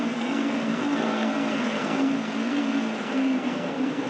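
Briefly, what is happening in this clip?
High-powered countertop blender switched on and running on a thick mixture of coconut milk, coconut oil and honey, loud and steady, its motor pitch wavering as a tamper pushes the mixture down into the blades.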